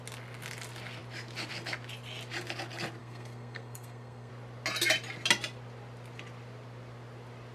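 Knife and fork cutting through the crispy fried pastry of a samosa, with faint crackling and scraping against a ceramic plate. About five seconds in, a few louder clinks of the cutlery on the plate as it is set down.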